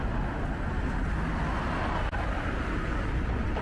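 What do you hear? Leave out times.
City street ambience.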